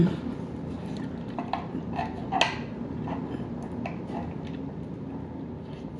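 A person sipping a drink through a straw from a large fountain-drink cup, with scattered light clicks and taps from the cup, the loudest about two and a half seconds in. A short falling hum of the voice comes at the very start.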